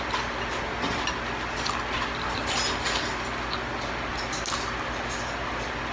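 Someone eating French fries by hand: faint, scattered clicks and taps of long fingernails and fingers against a plate, the sharpest click about three-quarters of the way through.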